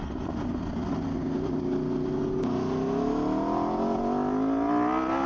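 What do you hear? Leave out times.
1100cc motorcycle engine through an SC Project exhaust, cruising steadily.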